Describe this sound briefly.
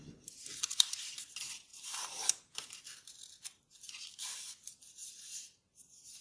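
Kraft paper being folded by hand: stop-start rustling and crinkling, with a few sharp crisp snaps as folds are pressed flat.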